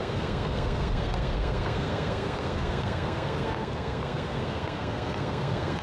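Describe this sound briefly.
Ocean surf from a typhoon swell breaking and washing up the beach in a steady rush, with wind buffeting the microphone.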